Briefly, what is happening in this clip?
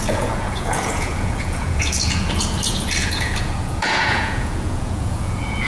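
Water pouring from a plastic graduated cylinder through a small plastic funnel into a plastic bottle, trickling and splashing in uneven spurts as it fills.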